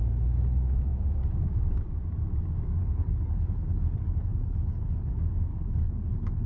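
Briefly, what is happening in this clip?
Car cabin sound: a steady low hum while the car waits at a red light.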